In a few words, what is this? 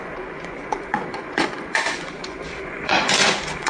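scissors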